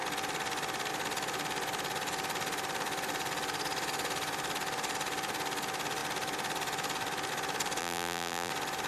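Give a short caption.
Steady mechanical whirring with hiss and a constant high whine, unchanging throughout.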